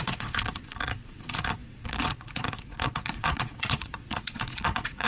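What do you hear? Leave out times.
Small cross-head screwdriver turning a screw out of the plastic carriage handle of a Knitmaster 700 knitting machine.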